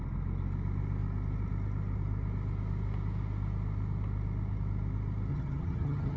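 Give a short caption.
Heavy diesel engine of earthmoving machinery running steadily.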